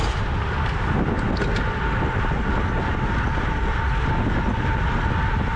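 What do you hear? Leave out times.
Wind rushing over the microphone of a camera on a road racing bicycle moving at about 25 mph, with tyre and road noise beneath.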